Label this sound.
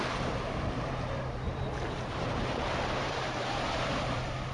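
waves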